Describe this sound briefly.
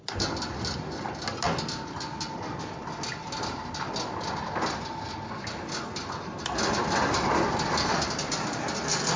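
A sharp click.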